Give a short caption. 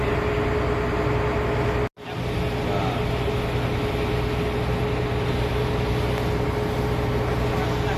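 A small fishing boat's engine running at a steady drone with a constant hum as the boat moves along.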